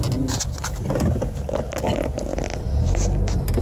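Low cabin rumble of a 2010 Ford Fusion backing up slowly, with a sharp click right at the start and scattered light clicks and rustles.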